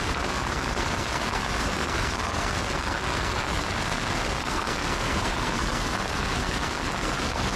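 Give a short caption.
Heavy rain hitting an umbrella overhead: a dense, steady patter.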